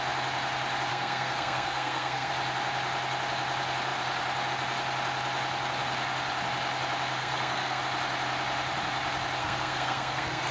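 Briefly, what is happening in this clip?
Oshkosh M1074 PLS truck's diesel engine running steadily, driving the hydraulic load-handling arm as it lifts a flatrack onto the truck.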